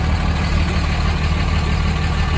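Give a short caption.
Truck engine idling, a steady low hum.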